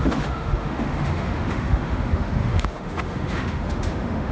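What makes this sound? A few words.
ambient noise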